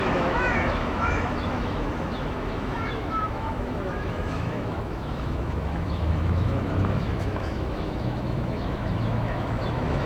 Berlin: Vermessungspunkt Friedelstraße / Maybachufer - Klangvermessung Kreuzkölln ::: 10.06.2011 ::: 18:59
10 June 2011, 18:59